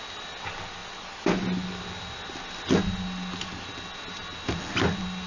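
Three sharp clicks of the airsoft gun's grip frame and its parts being handled and fitted during reassembly, each followed by a brief low hum.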